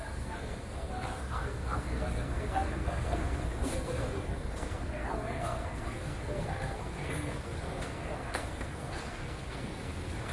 Guiyang St., Wanhua Dist., Taipei City - Traditional markets
Taipei City, Taiwan, 3 November 2012